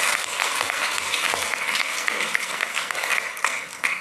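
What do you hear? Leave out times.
Audience applauding.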